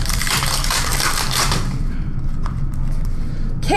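Hockey trading cards and their foil pack wrappers being handled: a quick run of rustles, crinkles and card flicks in the first two seconds, then quieter shuffling.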